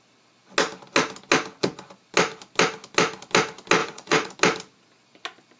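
Rapid sharp taps of a pin punch striking a pin in a plastic action-figure wrist joint, driving the pin out: about eleven strikes at roughly three a second, then one faint tap.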